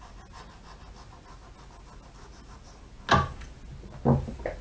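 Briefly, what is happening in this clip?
Knife slicing a dogfish fillet away from the cartilage on a wooden chopping board, faint scraping and rubbing.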